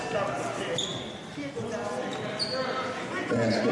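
A basketball bouncing on a hardwood gym floor amid echoing voices of players and spectators, with a couple of short high squeaks, likely sneakers on the court. Voices grow louder near the end.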